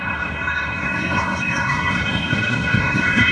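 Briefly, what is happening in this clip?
Grade-crossing warning bell ringing in rapid, even strokes throughout.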